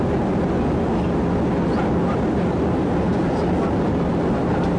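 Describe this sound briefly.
Airliner cabin noise on the approach: steady, loud engine and airflow noise inside the cabin, with a steady low hum under it.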